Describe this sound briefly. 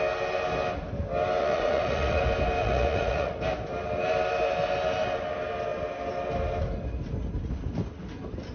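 Steam locomotive chime whistle sounding three long blasts, a chord of several steady tones, with the last blast the longest. A low rumble runs under it, loudest before the first blast and after the last.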